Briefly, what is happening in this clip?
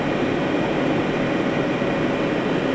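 BMW car engine running at a steady speed on a dynamometer test bench under load, a steady mechanical drone with a few level tones.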